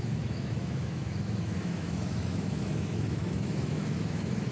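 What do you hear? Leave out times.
Steady low rumble of road traffic.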